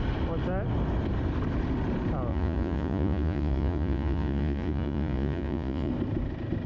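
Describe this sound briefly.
KTM two-stroke dirt bike engine running under way on a dirt trail, its pitch rising and falling with the throttle.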